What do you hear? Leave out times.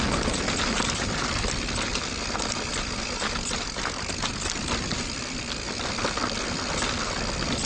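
Mountain bike ridden over dirt and rock singletrack: rushing wind on the chest-mounted action camera's microphone mixed with tyre noise and frequent clicks and rattles from the bike.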